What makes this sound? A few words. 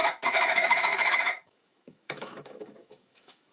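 hacksaw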